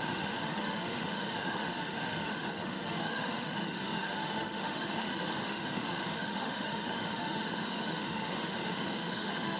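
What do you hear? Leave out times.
A hand-held gas torch fed from a small gas canister, burning with a steady, even hiss as its flame heats a copper tube being brazed onto a refrigerator compressor's charging stub.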